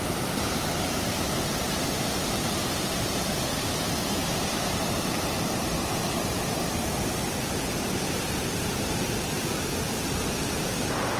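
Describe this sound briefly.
Loud, steady rushing noise with no speech.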